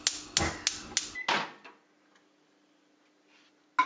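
Gas stove burner igniter clicking rapidly, about three sharp clicks a second for a second and a half, ending in a short whoosh. A faint low hum carries on after it.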